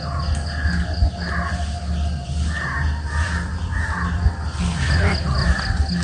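A string of short, harsh animal calls, about two a second, over a faint steady high-pitched tone and a low hum.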